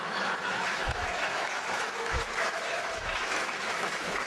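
Audience applauding, with a few short low thumps mixed in.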